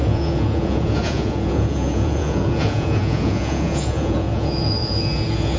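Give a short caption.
Diesel railcar running on jointed track and pulling into a station.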